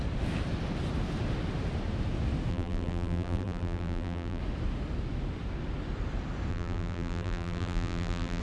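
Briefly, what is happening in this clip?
Atlantic surf breaking on a sandy, rocky beach as a steady hiss, mixed with wind buffeting the microphone as a low rumble.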